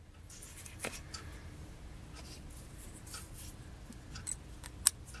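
Small machined metal connecting-rod parts handled on a paper-covered table: faint clicks and light taps as they are picked up and touched together, with a sharper click about five seconds in, over a low steady hum.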